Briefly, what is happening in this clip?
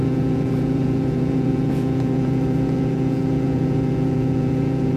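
Bus engine idling steadily, heard from inside the bus while it waits in traffic.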